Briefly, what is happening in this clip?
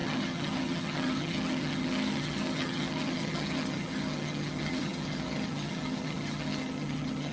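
ELIET garden shredder running continuously, its small engine droning steadily under the crackling noise of leafy branches being fed in and chopped.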